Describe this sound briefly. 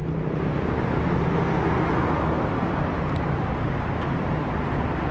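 Steady road traffic noise, with a car engine running close by as a taxi pulls up to the kerb.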